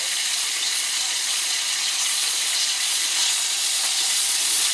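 Beef small-intestine horumon sizzling steadily on a hot griddle plate over a tabletop gas burner.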